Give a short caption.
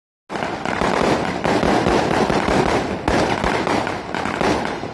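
Fireworks and firecrackers going off in a dense, unbroken barrage of bangs and crackles, the blasts overlapping with hardly a pause.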